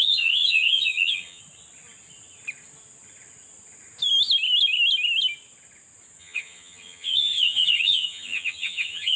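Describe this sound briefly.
Cucak rumbai tungging calling over and over.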